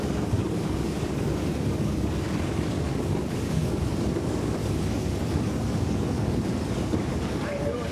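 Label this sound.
steam whistle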